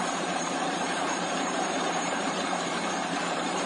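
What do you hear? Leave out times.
Truck-mounted borewell drilling rig and its air compressor running steadily while drilling, the compressed air blowing water and cuttings up out of the bore casing. A loud, dense, unbroken machine noise.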